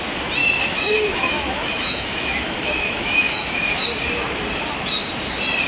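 Many aviary birds chirping and calling over one another: short high chirps come several times a second over a steady low background hum.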